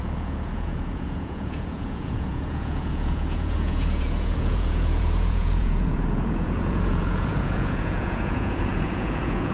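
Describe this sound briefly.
Street traffic: motor vehicles passing on the road.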